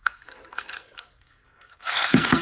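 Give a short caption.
Two metal-wheeled Beyblade spinning tops whirring across a clear plastic stadium.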